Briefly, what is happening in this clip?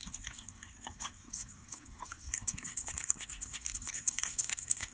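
Hedgehog chewing a boiled quail egg: a steady run of small, quick chewing clicks from its jaws.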